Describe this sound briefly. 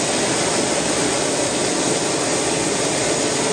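Flame-spray powder-coating gun running, giving a steady rushing hiss from its burning gas jet.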